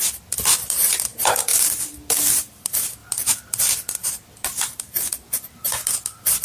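Spoon stirring a dry mix of powdered milk, powdered sugar and baking soda in a bowl: faint, irregular scratchy strokes as the spoon scrapes through the powder.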